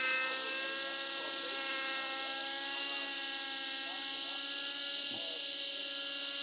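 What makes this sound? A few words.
RC helicopter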